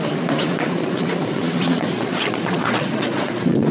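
Handling noise from a hand-held phone camera: scattered small clicks and taps over a steady low hum, with a louder rub near the end.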